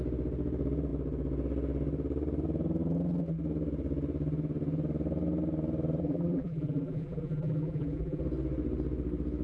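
Honda CBR250RR motorcycle's parallel-twin engine, just started, running steadily and then pulling away at low speed, with brief breaks in the note about three and a half and six and a half seconds in.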